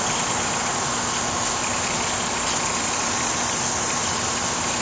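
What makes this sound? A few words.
insects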